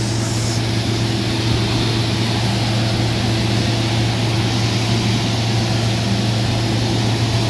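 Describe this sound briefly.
Farm machinery running steadily during grain unloading: a combine harvester and haul-out tractor make a constant low drone while the combine's auger pours soybeans into the bin, with a steady hiss over it.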